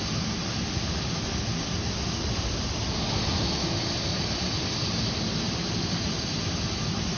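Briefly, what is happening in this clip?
Steady mechanical roar of running machinery.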